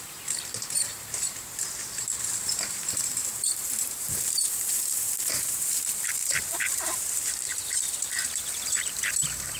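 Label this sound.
duck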